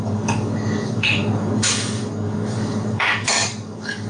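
Metal measuring cup scooping sugar and knocking against the jar and a plastic mixing bowl: a few light clinks, then two louder knocks near the end, over a steady low hum.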